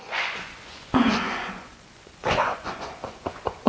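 Breathy exhales and a short voiced burst, then stifled laughter breaking out in quick short bursts over the last second and a half.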